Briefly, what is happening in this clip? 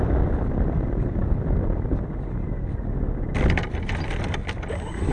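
Wind rushing over the onboard microphone of a large RC Quaker model airplane, mixed with its engine and propeller, during a low pass and landing.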